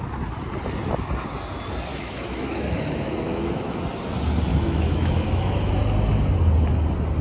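City street traffic noise with wind buffeting the microphone; a vehicle's low engine rumble grows louder from about halfway through.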